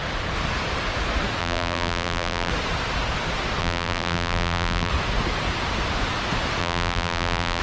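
Whitewater of Yudaki falls rushing steadily.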